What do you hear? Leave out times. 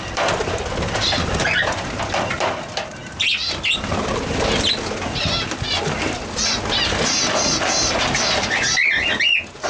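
Aviary budgerigars and zebra finches chattering and calling all at once, many short overlapping chirps and warbles, with repeated bursts of wing flapping as birds take off and flutter about.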